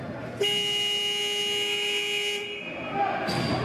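Indoor arena horn sounding one steady note for about two seconds, starting just over half a second in, over the voices of players and spectators in the rink.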